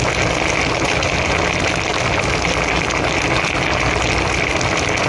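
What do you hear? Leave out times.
Red bean and vegetable stew boiling in an aluminium pot with fried tilapia on top, a steady bubbling hiss.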